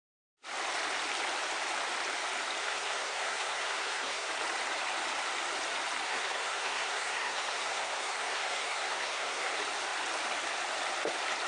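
Shallow rocky creek running steadily: a constant rush of water that starts about half a second in, fed by heavy rain from the day before.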